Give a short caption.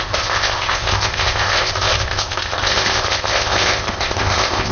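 Plastic crinkling and crackling irregularly as kittens move about in it.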